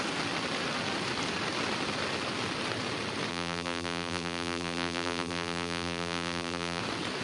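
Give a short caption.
Heavy rain falling on a river's surface and the bank around it, a steady hiss.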